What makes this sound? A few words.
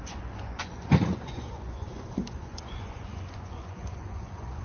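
hum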